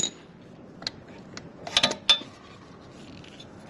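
Metal hand tools clinking as a ratchet with socket extensions turns an oil filter wrench on a motorcycle's spin-on oil filter: several sharp, irregular clicks and clinks in the first half, one or two with a brief metallic ring, then only a faint steady background.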